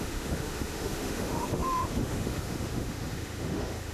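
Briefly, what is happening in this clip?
Motor scooters riding along a rough dirt track: a steady low engine drone with the rumble of tyres over the bumpy ground.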